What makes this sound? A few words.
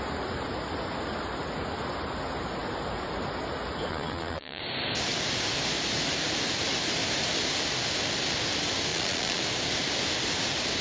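floodwater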